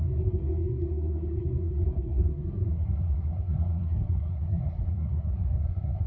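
Boeing 777-200 after touchdown, heard inside the cabin over the wing as the jet slows on the runway with spoilers up: a loud, steady low rumble of engines and wheels. A steady whine sounds over it for about two and a half seconds near the start.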